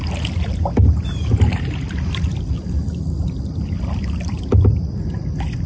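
Two dull knocks on a plastic kayak, about four seconds apart, over a steady low rumble as the kayak drifts.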